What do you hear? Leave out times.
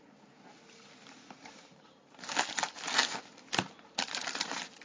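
Plastic wrapping crinkling and tearing as a trading-card hobby box is unwrapped and opened, with scattered crackles and taps of handling.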